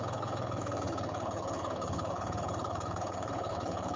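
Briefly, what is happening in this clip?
A tractor engine running steadily at an even speed.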